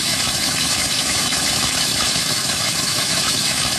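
A steady, even hiss with no distinct events in it.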